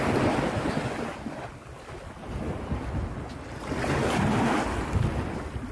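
Small sea waves breaking and washing up a sandy beach, two surges about four seconds apart, the second louder, over a low wind rumble on the microphone.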